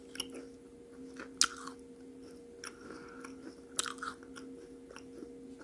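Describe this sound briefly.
Close-up chewing and crunching of baked clay pot pieces and clay paste.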